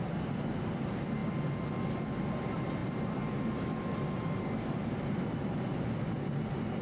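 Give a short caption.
Jet airliner cabin noise on final approach: a steady roar of engines and airflow.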